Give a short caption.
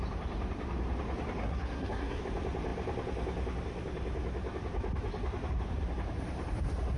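Steady low rumble of outdoor background noise.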